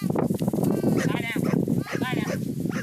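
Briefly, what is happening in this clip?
Dog barking over and over in short, arching barks, over a steady low rumble.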